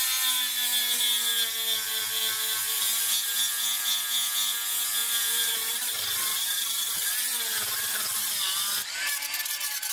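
Hand-held rotary tool with a small abrasive sanding drum spinning and grinding an oak knife handle where it meets the blade: a steady motor whine over a grinding hiss. Its pitch drifts slowly down and wavers a couple of times midway.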